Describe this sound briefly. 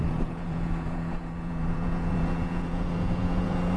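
Yamaha XSR900 motorcycle's inline three-cylinder engine running steadily at a constant cruising speed, its pitch holding level, with wind rumble on the rider's microphone.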